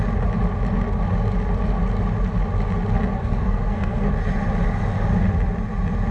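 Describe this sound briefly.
Wind rushing over a bike-mounted action camera's microphone and the hum of road bike tyres on asphalt, riding at speed in a racing pack.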